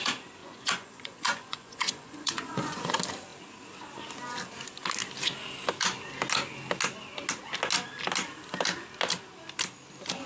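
Clear yellow slime squeezed and pressed by hand, its trapped air bubbles popping in sharp, irregular clicks, with a quieter stretch about one and a half to four and a half seconds in.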